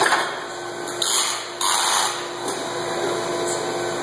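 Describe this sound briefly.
A roll of plastic film slides off a roller-bed lift cart onto an arbor shaft.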